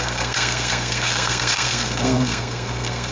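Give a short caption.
Aquarium internal filter running: a steady low hum under an even watery hiss.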